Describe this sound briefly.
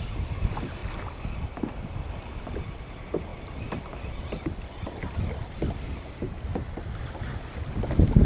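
Water lapping and slapping against a plastic kayak hull, with many small irregular knocks and wind rumbling on the microphone.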